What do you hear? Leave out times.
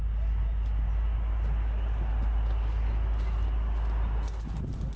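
Outdoor ambience with a steady low rumble of wind on the microphone, faint voices in the background, and scattered clicks.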